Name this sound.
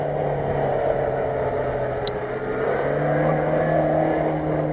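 motor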